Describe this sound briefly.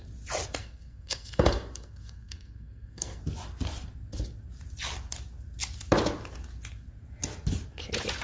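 Hands working green masking tape and paper: tape pulled from the roll and torn, paper rustling and being pressed down, in scattered short crackles and taps.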